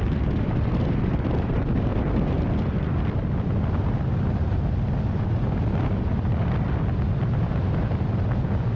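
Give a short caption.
Skydiving freefall wind rushing loudly over a helmet-mounted camera's microphone.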